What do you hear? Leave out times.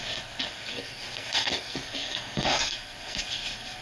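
A cardboard shipping box being handled while its plastic strapping is cut with scissors: a run of snips, knocks and taps, with stretches of cardboard scraping and rustling.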